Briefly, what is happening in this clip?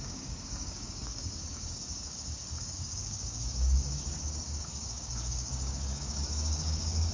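Cicadas singing in a steady high-pitched drone.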